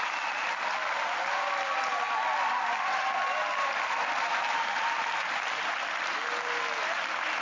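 Large audience applauding steadily, with a few cheers and shouts rising over the clapping.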